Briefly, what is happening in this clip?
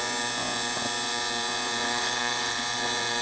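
AC TIG welding arc on aluminum from an AHP AlphaTIG 200X set at 100 amps, 120 Hz AC frequency and about 25% balance.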